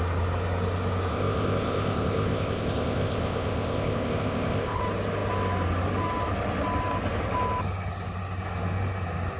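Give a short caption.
Heavy diesel engine of an earthmoving machine running steadily under work.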